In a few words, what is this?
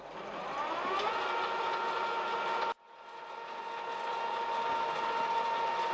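milling machine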